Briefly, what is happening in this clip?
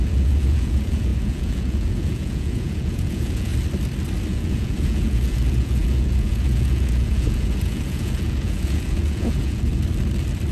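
Steady road noise heard inside a moving car on a wet freeway: a deep rumble that swells and eases at times, over a hiss of tyres on the wet road.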